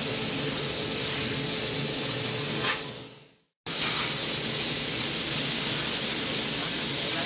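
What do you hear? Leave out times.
A 12 kW fiber laser cutter's head cuts carbon steel plate, making a steady hiss of assist gas and molten metal blowing through the cut.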